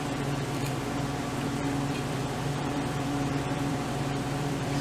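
Steady machine hum: a low drone with two constant low tones over an even hiss, unchanging throughout.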